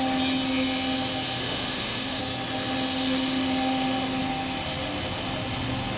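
Angle grinder running steadily against metal, with a constant whine that does not let up.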